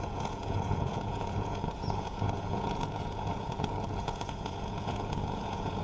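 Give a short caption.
Electric arc welding on a metal frame.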